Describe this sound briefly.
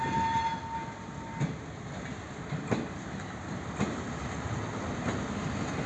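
WM-15A track motor trolley and its ballast hopper wagon rolling past: a steady rumble of wheels on rail with irregular clicks and knocks over joints and points.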